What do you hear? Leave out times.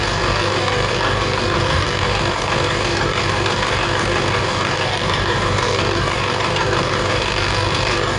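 Ford 7.3 Powerstroke turbo-diesel V8 idling steadily, running on a newly installed fuel bowl.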